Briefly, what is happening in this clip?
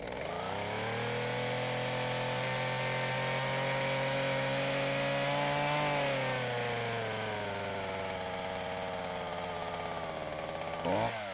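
Husqvarna 40 two-stroke chainsaw revving with its chain running free of the wood.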